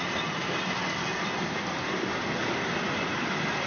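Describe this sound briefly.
Vintage Dutch 'Blokkendoos' electric train (NS mat '24) pulling away and passing close by.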